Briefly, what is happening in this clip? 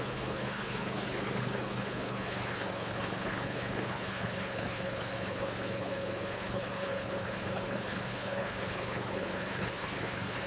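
Cub Cadet RZT zero-turn mower's engine running steadily while it tows a sprayer cart across the lawn.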